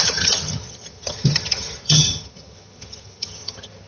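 Light clicks and clinks of a hard drive's metal parts being handled by hand: several in the first second and a half, a sharper click about two seconds in, then a few faint ticks.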